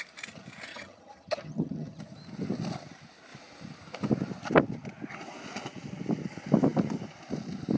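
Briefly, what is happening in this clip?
Skateboard wheels rolling on concrete, the rumble swelling and fading in repeated surges, with sharp clicks and knocks from the board.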